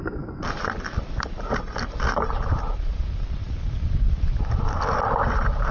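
Scraping and rustling with a series of sharp clicks and knocks, heaviest about half a second in and again near the middle: a hunter shifting in a tree stand and handling his rifle and camera.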